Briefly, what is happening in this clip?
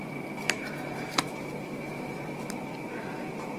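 A frozen block being peeled out of a flexible silicone tray by hand.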